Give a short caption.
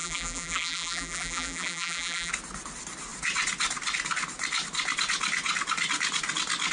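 Wooden stylus scraping the black coating off a glitter scratch-art card in rapid back-and-forth strokes, with a few short pauses.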